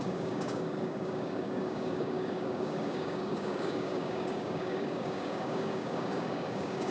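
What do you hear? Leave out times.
Tram running along the track, heard from inside the driver's cab.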